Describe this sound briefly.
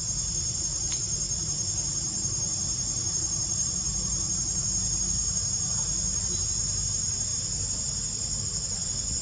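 A steady, high-pitched chorus of calling insects, with a low rumble underneath.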